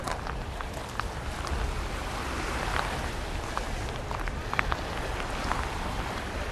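Beach ambience: steady noise of waves washing on the shore, with a low rumble of wind on the microphone and scattered faint clicks.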